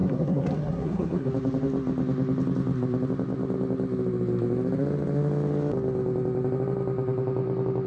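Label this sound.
snowmobile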